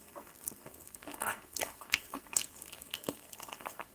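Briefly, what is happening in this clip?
Crispy fried chicken drumstick being bitten and chewed: dense crunching and crackling of the fried coating.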